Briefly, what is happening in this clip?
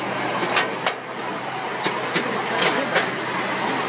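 Miniature ride-on railway train running along its narrow-gauge track, its wheels clicking irregularly over the rail joints under a steady low hum.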